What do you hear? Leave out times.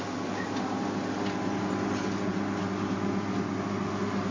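Steady hum of commercial kitchen machinery.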